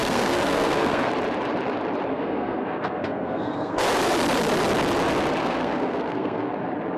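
Rocket motors of launching missiles, two launches about four seconds apart. Each starts with a sudden loud roar that slowly fades as the missile climbs away.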